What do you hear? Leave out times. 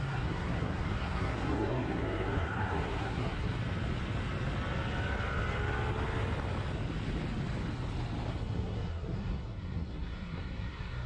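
Yamaha XSR900's three-cylinder engine pulling hard under rider's throttle, its pitch climbing and dropping back several times as it revs up through the gears, over a steady rush of wind and road noise.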